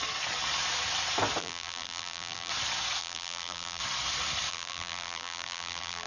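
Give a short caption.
Broccoli florets sizzling in hot oil in a wok, the loud hiss starting suddenly as they go in and holding steady.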